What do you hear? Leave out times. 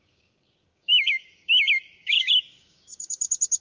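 Birds chirping and singing: a run of short, separate chirps.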